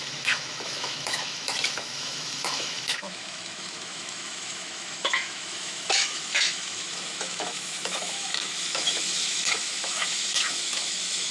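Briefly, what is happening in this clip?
Mutton and onions frying with a steady sizzle in an oiled steel wok, stirred with a metal spatula that clicks and scrapes against the pan. A few louder knocks of the spatula on the wok stand out.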